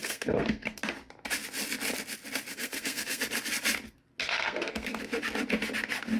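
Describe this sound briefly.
A toothbrush scrubbing the ridged plastic top of a GE clock radio in fast back-and-forth strokes.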